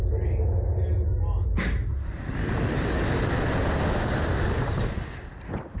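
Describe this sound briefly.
Low steady machine hum of the Slingshot reverse-bungee ride while the capsule waits.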